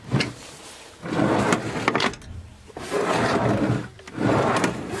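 A plywood drawer in a camper-van cabinet, slid in and out three times on its runners, each stroke a rough scraping slide, after a sharp click at the start. The drawer is rubbing on screw heads near its face.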